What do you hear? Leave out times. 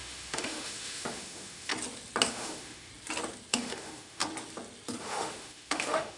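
Wooden spatula stirring and scraping fried chicken and onion pieces around a non-stick wok in quick repeated strokes, over frying sizzle.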